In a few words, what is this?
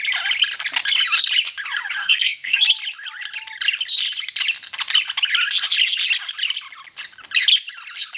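budgie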